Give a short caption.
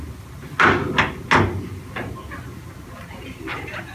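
Chiropractic adjustment of a man lying on his back: a series of sharp knocks and pops as the chiropractor thrusts down on his pelvis and low back and his body is pushed into the padded treatment table.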